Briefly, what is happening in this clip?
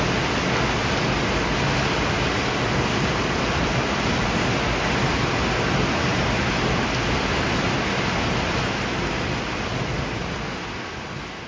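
City rain ambience.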